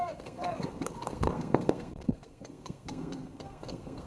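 Paintball markers firing, a quick string of sharp pops starting about a second in and lasting about a second.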